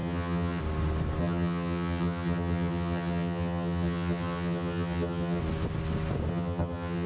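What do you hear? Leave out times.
Speedboat's outboard motor running steadily at cruising speed, with wind buffeting the microphone.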